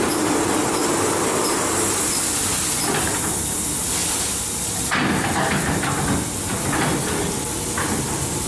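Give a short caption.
Automatic rollover car wash gantry running over a car, its rotating brushes and water spray making a steady wet hiss.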